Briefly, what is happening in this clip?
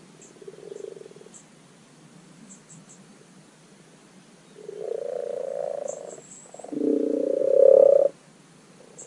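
Common frogs (Rana temporaria) giving their low, purring spring spawning croaks.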